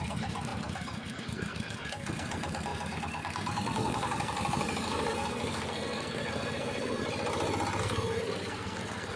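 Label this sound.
diesel engine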